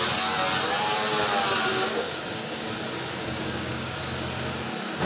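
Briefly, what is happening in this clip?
Power tool motor running with a high hiss, its pitch wavering up and down as if under changing load.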